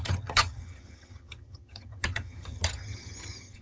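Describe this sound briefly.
Typing on a computer keyboard: several bursts of quick keystrokes with short pauses between them.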